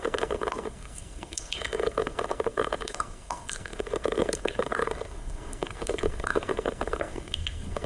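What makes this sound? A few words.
hairbrush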